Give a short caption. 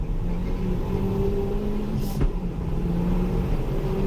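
Ford Ka track car's engine running hard under load, its pitch rising and falling with the throttle.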